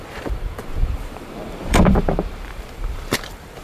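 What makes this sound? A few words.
car door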